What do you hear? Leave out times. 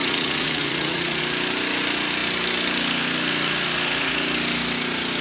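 An engine running steadily.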